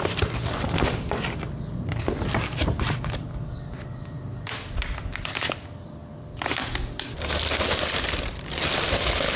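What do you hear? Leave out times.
Handling noise from a small plastic desktop evaporative air cooler and its packaging.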